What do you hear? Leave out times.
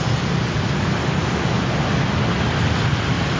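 Steady street traffic noise, mostly motorbikes running past, with a constant low rumble.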